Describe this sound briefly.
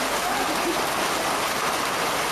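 Steady rain falling on wet gravel and puddles.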